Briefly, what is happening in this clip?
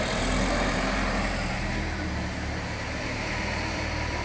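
SkyTrak telehandler engine running steadily.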